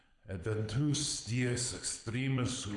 Speech > Solo speech
Creepy Latin Speech 5 (multi-layer)
A couple different voices saying random latin words, praying, summoning, spell, chanting. Ends with "amen". Made for a story.
creepy, drama, eerie, ghost, Gothic, haunted, latin, prayer, praying, preist, scary, sinister, spookie, spooky, summoning, thrill